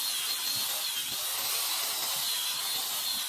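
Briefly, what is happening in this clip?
A power tool running steadily with a hissing noise and a high whine that wavers slightly.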